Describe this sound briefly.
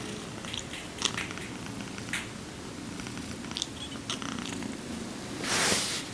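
Exotic shorthair kitten purring steadily, a low pulsing rumble.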